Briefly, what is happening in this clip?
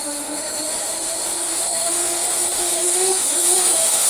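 Zipline trolley pulley running along the steel cable: a whirring hiss with a thin high whine that grows steadily louder as the rider comes down the line.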